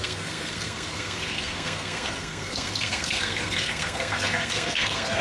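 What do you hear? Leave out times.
Kitchen tap water running and splashing in a stainless-steel sink, with small clinks, as the soaking water is let out and the pheasant skins are rinsed.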